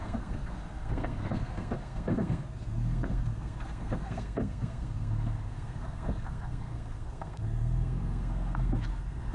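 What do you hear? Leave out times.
Car driving slowly along a dirt track: a steady low engine and road hum, with scattered short knocks and rattles.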